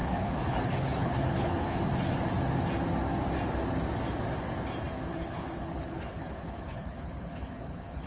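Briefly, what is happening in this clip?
Rear distributed-power locomotive of a freight train, a BNSF GE ES44AC, passing close by with its diesel engine running and steel wheels clicking over rail joints.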